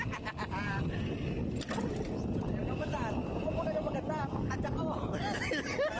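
Small ATV engine running, with people talking and calling out over it.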